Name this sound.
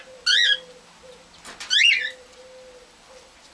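cockatiel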